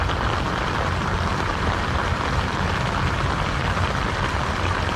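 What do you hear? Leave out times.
Steady rain falling, an even hiss dotted with many small drop impacts, holding constant throughout.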